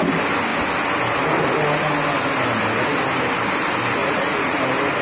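White pepper making machine running, water pouring through its rotating drum of nylon brushes as the peppercorns are scrubbed of their skins: a steady rushing noise with a faint low machine hum.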